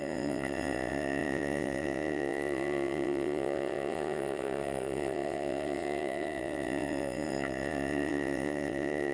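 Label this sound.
race car engine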